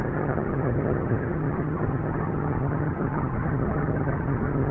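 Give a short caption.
The three-cylinder steam locomotive Flying Scotsman (LNER A3 60103), working hard on a climb and heard from far off. Its exhaust blends into a steady low rumble with no separate beats.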